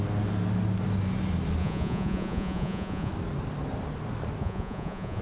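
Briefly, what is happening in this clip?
City street traffic: cars, vans and motorbikes passing close by in a steady rumble of engines and tyres.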